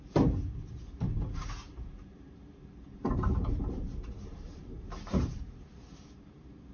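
Wooden barn-style sliding door rolling along its overhead rail. It gives a series of knocks about half a second in, then one and a half seconds in, and a longer rumble about three and a half seconds in as the door is pushed along, with a last knock near six seconds.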